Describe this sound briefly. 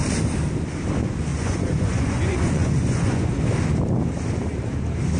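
Wind buffeting the microphone over the steady rush of water along the hull of a moving tour boat.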